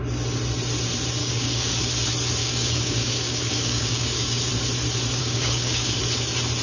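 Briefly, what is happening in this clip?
Hanwoo chuck-flap beef steak sizzling in a hot non-stick frying pan.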